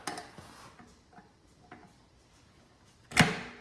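Pliers working at a motorcycle's plastic fuel tank and hoses: sharp clicks and a short scrape at the start, a few light ticks, then one loud sharp clack about three and a half seconds in.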